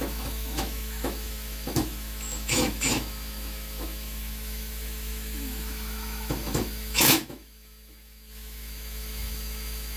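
Scattered clicks and knocks of a cordless drill and screws being handled against a school bus's sheet-metal ceiling, with one louder knock about seven seconds in, over a steady low hum.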